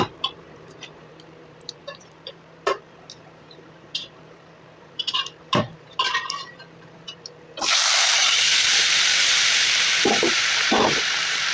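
Cumin seeds crackling in hot oil for a tempering, with scattered ticks and clinks. About seven seconds in, boiled chana dal goes into the hot oil and the pan sizzles loudly at once, fading slowly, with a couple of spoon knocks against the pan.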